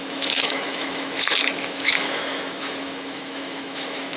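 Handling noise as a steel-bracelet wristwatch is held and turned in the hand: three short rustling scrapes, the loudest about one and a half seconds in, over a faint steady hum.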